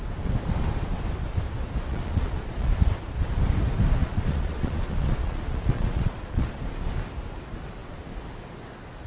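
Wind buffeting the microphone in uneven gusts, a low rumble that eases off in the last few seconds.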